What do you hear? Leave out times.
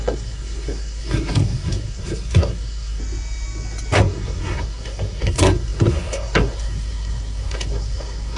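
Scattered clicks and knocks in the cockpit of a parked light aircraft with its engine shut down: the pilot moving about and handling his headset and fittings. A steady low hum runs underneath.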